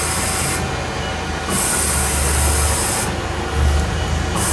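The X-axis drive of a Southwestern Industries TRAK DPMSX3 CNC bed mill jogging the table, giving a low steady hum. A high hiss comes and goes several times.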